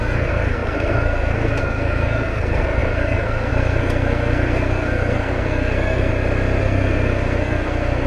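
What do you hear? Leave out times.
Motorcycle engine running under way.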